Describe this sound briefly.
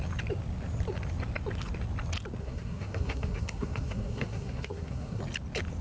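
Close-miked chewing of food.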